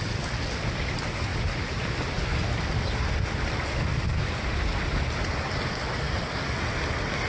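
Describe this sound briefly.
Heavy rain falling on flooded pavement and standing water, a steady hiss of drops.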